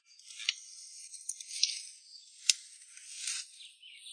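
Grass and leafy stems being cut by hand with a small knife: a few faint, sharp snips with soft rustling in between.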